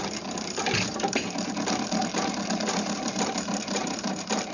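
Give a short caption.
c. 1912 Domestic Type A 1 1/2 hp sideshaft hit-and-miss engine running, its sideshaft gears and valve gear clattering steadily.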